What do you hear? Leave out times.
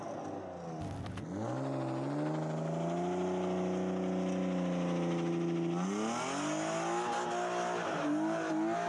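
BMW E36's engine revving hard while the car is drifted around a cone: two long stretches held at high revs with a dip between them.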